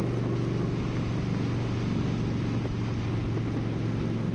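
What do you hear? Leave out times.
Motorcycle engine running at a steady cruising speed, with wind and road noise over it.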